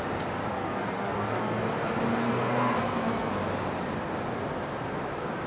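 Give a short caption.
Steady city traffic noise.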